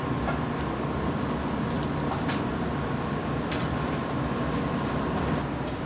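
Steady low mechanical hum with a faint high tone that stops near the end, and a few light clicks and taps.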